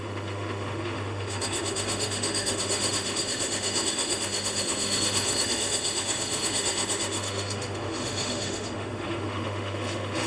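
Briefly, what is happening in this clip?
Metal lathe running under load, a single-point tool cutting the face of a spinning metal flywheel casting: a steady motor hum with the hiss and rasp of the cut.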